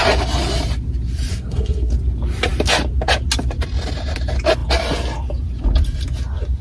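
Light scratching and rubbing from a hand working at her head, with short clicky strokes scattered irregularly through it, over a steady low hum inside the car.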